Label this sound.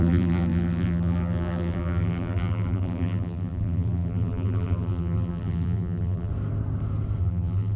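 engine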